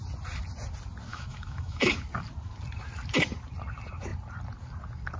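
Two short, sharp sneezes from a young Labrador puppy eating kibble, about a second and a half apart, with faint ticks of puppies feeding from a metal bowl between them.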